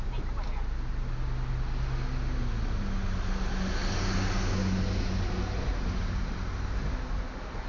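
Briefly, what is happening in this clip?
BMW 4 Series convertible's folding hardtop retracting, its hydraulic pump and roof mechanism humming steadily.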